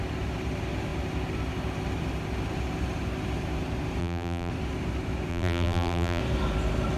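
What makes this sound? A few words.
car engine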